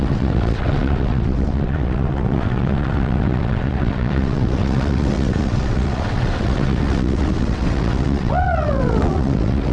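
Wind buffeting the microphone of a skier's camera at about 30 mph, a loud steady rush. About eight and a half seconds in, a short tone falls in pitch over it.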